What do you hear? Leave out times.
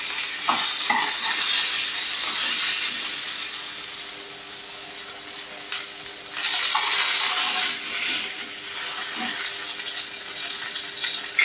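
Hot oil sizzling in a frying pan as fried mackerel are lifted out with a spatula.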